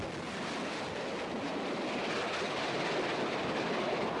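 NSW 38 class steam locomotives 3801 and 3830, double-heading a passenger train, running past close by: a steady, dense rushing noise of the locomotives and carriages on the rails.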